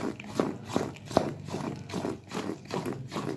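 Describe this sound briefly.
A metal spoon beating thick cake batter in a stainless steel bowl.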